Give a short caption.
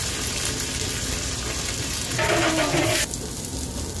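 Egg-soaked bread frying in melted butter in a stainless steel pan: a steady crackling sizzle.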